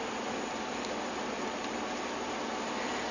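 Steady background hiss of room noise, with a faint tick about a second in; the icing being piped from the plastic bag makes no distinct sound.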